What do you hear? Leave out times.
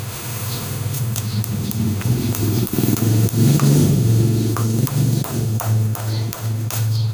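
Hammer driving nails into a dried coconut-stalk and wood decoration.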